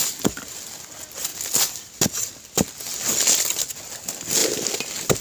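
A digging tool striking dry, hard-packed soil in several sharp chops a second or two apart, with loose clods and dirt spilling between the strokes.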